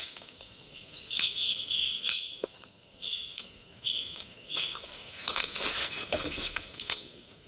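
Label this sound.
insects, chopping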